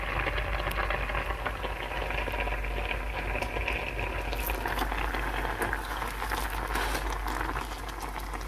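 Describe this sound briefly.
Jasmine rice boiling in a stainless-steel pot of water: a faint steady bubbling with many small pops.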